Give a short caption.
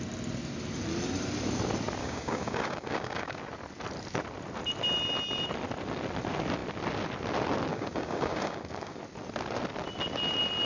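Motorcycle engines running while riding in a group.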